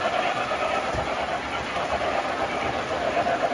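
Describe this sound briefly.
An O gauge model train's flat cars and locomotive rolling steadily along the track: a continuous rolling rumble with a steady hum.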